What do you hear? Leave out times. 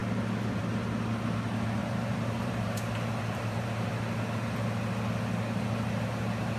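Induction heating equipment running: a steady low electrical hum over an even, fan-like rush of air from the 25 kW air-cooled power source.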